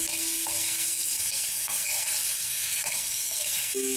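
A metal spoon stirs chopped pumpkin through fried masala in a frying pan. It scrapes and knocks against the pan several times over a light sizzle.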